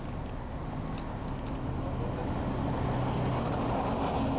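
A motor vehicle's engine going by on a road, a low hum that grows steadily louder and is loudest near the end.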